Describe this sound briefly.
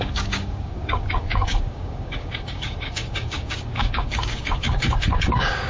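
Small paintbrush dabbing and scratching paint onto rough, weathered driftwood along a strip of masking tape: a faint run of quick, irregular ticks and scrapes.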